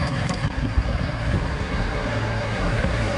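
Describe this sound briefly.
Road traffic: motor vehicles running and passing.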